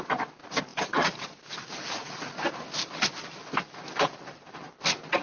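Rustling of cloth and a plastic bag, with irregular soft clicks and taps, as a sewn garment is handled and folded; a sharper knock comes near the end.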